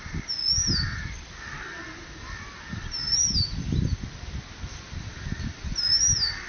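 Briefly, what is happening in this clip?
Wind buffeting the microphone in irregular low gusts ahead of a storm.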